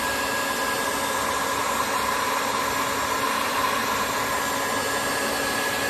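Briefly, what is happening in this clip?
Electric heat gun running steadily, a rush of blown air over a steady motor hum, as it shrinks heat-shrink tubing over soldered wire joints.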